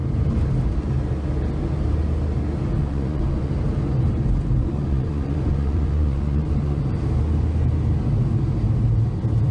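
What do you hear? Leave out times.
Car driving on a road: a steady low rumble of engine and tyre noise whose hum shifts with speed.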